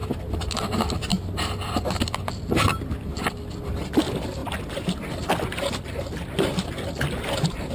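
Knocks, clicks and scrapes of a hand handling a kayak's deck-mounted action camera, the loudest knock about two and a half seconds in. After that come softer splashes and drips of kayak paddle strokes in the water.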